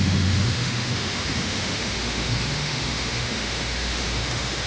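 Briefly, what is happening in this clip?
Steady rushing and splashing of water from an outdoor fountain, with a low hum underneath.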